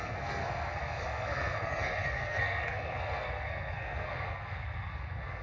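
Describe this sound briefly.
Boeing 767-300 freighter's twin jet engines at takeoff thrust on its takeoff roll: a steady loud rush with a thin whine above it.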